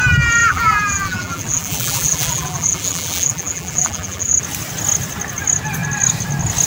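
A drawn-out animal call that falls in pitch and fades within the first second and a half. After it comes near silence, with a faint high note pulsing about twice a second.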